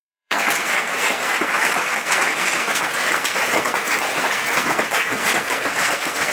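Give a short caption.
Hailstorm with heavy rain: hailstones and rain striking the ground and hard surfaces in a dense, continuous crackle of small impacts.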